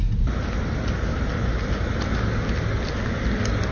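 Steady outdoor background noise over a low rumble. It cuts in abruptly about half a second in and then holds evenly.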